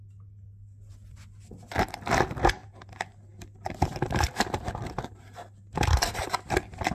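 Rustling and scraping handling noises come in irregular bursts starting about one and a half seconds in, the loudest about five and a half to six and a half seconds in, then quieten near the end.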